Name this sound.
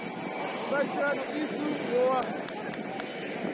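shouting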